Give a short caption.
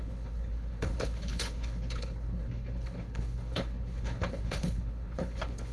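Scattered light clicks and taps as a hand screwdriver works screws out of the metal carriage frame of a Canon Pixma MP560 inkjet printer, and parts are handled, over a steady low hum.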